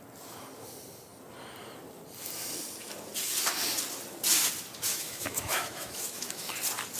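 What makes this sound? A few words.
footsteps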